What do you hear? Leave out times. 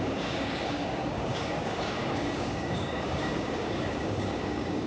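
Glasgow Subway train running along an underground station platform: a loud, steady rumble of wheels on rail with high wheel squeal.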